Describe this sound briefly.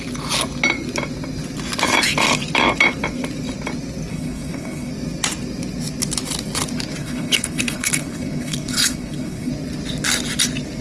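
Scattered clicks, taps and light scrapes of eggshells and utensils against a ceramic plate as boiled salted chicken eggs are split in half, busiest in two flurries early on.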